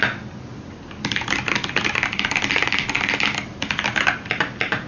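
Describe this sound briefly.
Typing on a KBD75v2 mechanical keyboard with Zealios tactile switches, an aluminium plate and Durock stabilisers: a dense, fast run of key clacks.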